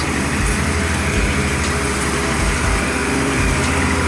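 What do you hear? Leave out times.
A motor grader's diesel engine running steadily amid street noise.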